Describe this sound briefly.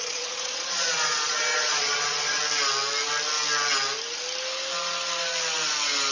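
Angle grinder with a wire wheel running and brushing a rusty nut on a steel car fender; the motor's pitch dips several times as it takes load.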